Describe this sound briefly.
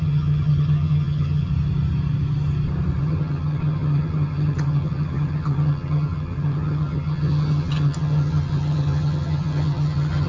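A steady low hum with a rumbling undertone.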